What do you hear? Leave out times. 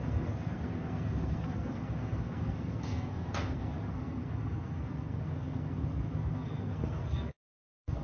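A steady low rumble of background noise, with a few light clicks and taps from a steel tape measure being handled.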